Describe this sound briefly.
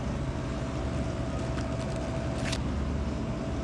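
Steady low mechanical hum and rumble of a supermarket refrigerated drinks case.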